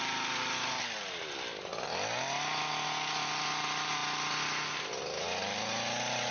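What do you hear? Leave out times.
Gas-powered brush cutter cutting down tall sun hemp stalks. Its engine revs up to full throttle, holds.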